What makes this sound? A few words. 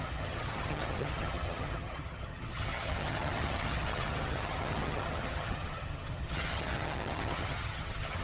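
ocean waves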